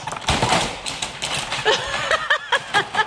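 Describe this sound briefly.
Two dogs' claws clattering and scraping on a wooden floor as they scramble.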